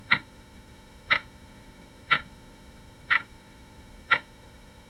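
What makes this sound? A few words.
clock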